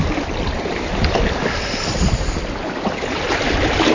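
Wind buffeting the microphone, a steady low rumble with a hissing haze and a few faint ticks.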